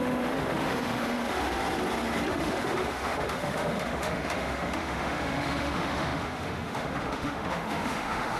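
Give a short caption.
Street traffic: a motor vehicle's engine running close by, a steady low hum that sinks slightly in pitch.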